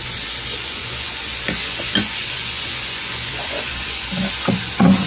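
A few light clicks and taps of a ceramic soup spoon against a bowl, with a louder low knock near the end, over a steady faint hiss.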